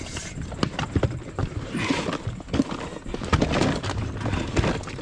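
Irregular crackling, creaking and knocking from gear in a half-deflated inflatable fishing boat as the angler shifts about in it; the boat has lost so much air that its bench has dropped out.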